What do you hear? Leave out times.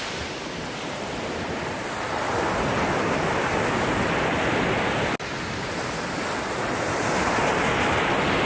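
Ocean waves breaking and washing over a rocky shore.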